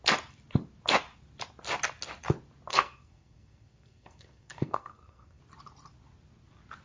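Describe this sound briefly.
Butter slime squished under a stress ball pressed into it in a plastic tub.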